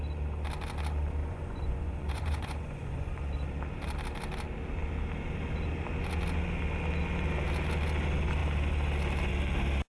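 Jeep Renegade small SUV driving along a dirt road: a low steady hum with tyre noise that grows louder as it comes on, with a few faint clicks. The sound cuts off suddenly near the end.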